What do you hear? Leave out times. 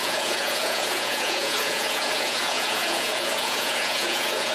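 Steady, unbroken rush of circulating aquarium water, with a faint steady hum beneath it.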